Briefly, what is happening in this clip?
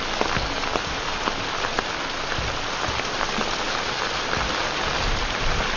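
Heavy rain falling steadily.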